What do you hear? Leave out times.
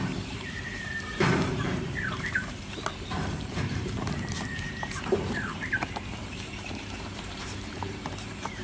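A litter of Bangkaew puppies lapping supplementary milk from a bowl: a steady scatter of small wet clicks and patters.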